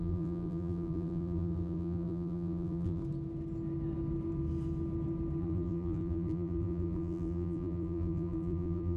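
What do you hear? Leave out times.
Steady cabin noise inside an Airbus A320 taxiing on the ground: engine and air-system hum with a constant droning tone and a fainter, higher steady whine.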